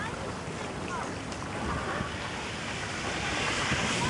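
Steady outdoor rushing noise of wind on the microphone and water, growing louder in the last second, with a few faint short high chirps on top.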